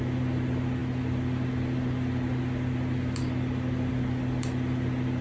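A steady low hum, with two faint clicks a little past halfway, about a second apart.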